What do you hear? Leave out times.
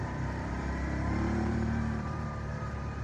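Side-by-side off-road vehicle engine running under way on a dirt track, heard from inside its open cab with a heavy low rumble.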